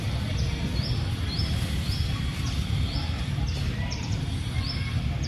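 Outdoor ambience of a steady low rumble, with a small bird's short high chirps repeating about twice a second.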